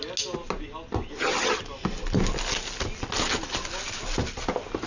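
Plastic shrink wrap being torn and peeled off a sealed trading-card box: irregular crinkling, rubbing and scratching of the film, with a few sharp clicks.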